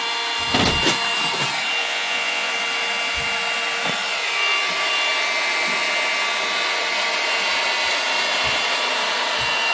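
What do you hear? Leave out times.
DeWalt 18V cordless heat gun running steadily, its fan blowing with a steady whine while it shrinks heat-shrink tubing onto a red battery cable lug.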